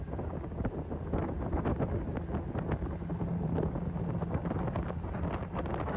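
Wind buffeting the microphone on an open MG TD roadster under way, over the steady drone of the car's four-cylinder engine.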